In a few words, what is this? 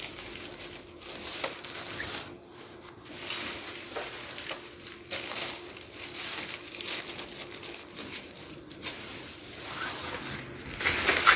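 kites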